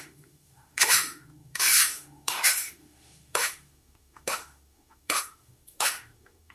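Metal fork scraping against a plate while stirring fried instant noodles, in about eight short strokes a little more than one a second.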